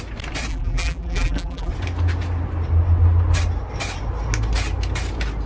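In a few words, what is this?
spray can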